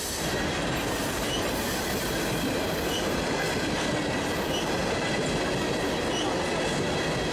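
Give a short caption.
Freight train's covered hoppers and tank cars rolling past close by: a steady rumble of wheels on rail with regular clicks over the rail joints and a faint high wheel squeal.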